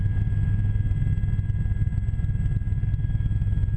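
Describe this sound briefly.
Aérospatiale Gazelle helicopter in flight, heard from inside the cabin: a loud, steady low drone from the rotor and Astazou turboshaft engine, with several constant high-pitched whines over it.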